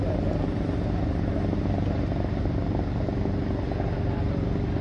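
Boat engine running at a steady pace, a continuous low drone with no revving.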